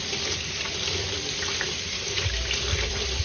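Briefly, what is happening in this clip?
Kitchen tap running a steady stream of hot water into a plastic tub in the sink, with splashing and the small squeaks and clicks of hands rubbing leftover glue off a plastic golf disc under the stream.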